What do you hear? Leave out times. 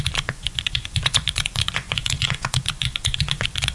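Continuous typing on a gasket-mounted Sangeo60 60% mechanical keyboard with lubed SP-Star Polaris Grey switches, an aluminium plate with plate foam and GMK Laser keycaps: a dense, even stream of key strokes.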